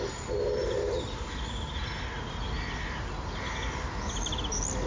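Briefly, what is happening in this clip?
Garden birdsong: small birds chirping and twittering throughout.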